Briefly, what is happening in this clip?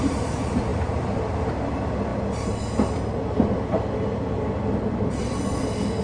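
A KiHa 120 diesel railcar's running noise, heard at the gangway between coupled cars: a steady rumble of wheels on rail with sharp clicks and knocks.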